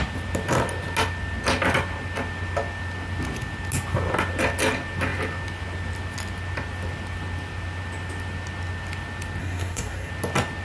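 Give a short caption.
Plastic K'nex pieces clicking as they are snapped together by hand and set down on a wooden table: scattered sharp clicks and taps, irregular, a few louder than the rest.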